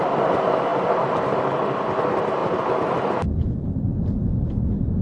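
Driving noise inside a moving BMW i3's cabin: a steady rushing of road and wind noise. About three seconds in it switches abruptly to a deep low rumble.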